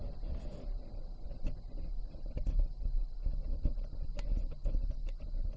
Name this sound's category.
Sound effects > Other